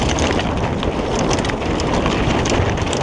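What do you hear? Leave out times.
Mountain bike running fast down a rocky trail: tyres crunching and rattling over loose stones, with heavy wind noise on the rider-mounted camera's microphone.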